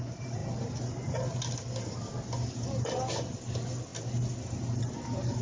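Shopping cart rolling along a store floor, its wheels giving a low, uneven rumble, with a few sharp clicks and knocks around one and three seconds in.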